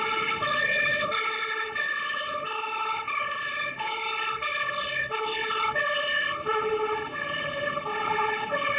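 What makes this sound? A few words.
fire engine siren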